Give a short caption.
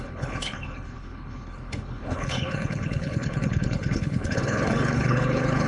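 Honda small gas engine being pull-started: a few sharp recoil pulls.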